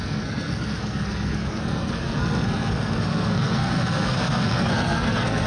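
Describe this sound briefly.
Ford F-150 pickup's engine running as the truck circles on loose dirt, with tyre noise on the dirt.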